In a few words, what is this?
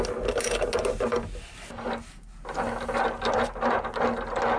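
ratchet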